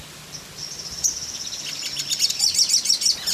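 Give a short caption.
Olive-backed sunbird singing.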